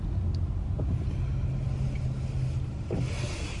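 Low, steady rumble of a car heard from inside the cabin. A woman's voice starts right at the end.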